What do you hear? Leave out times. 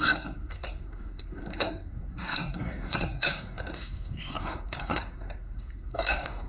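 Metal spoon clinking and scraping in a glass bowl of gumbo: a scatter of short clinks and taps.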